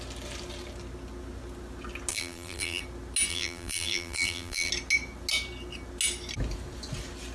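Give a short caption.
Metal utensil clinking against a stainless steel saucepan while batter ingredients are mixed.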